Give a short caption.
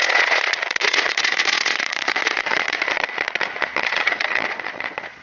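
Fireworks crackling.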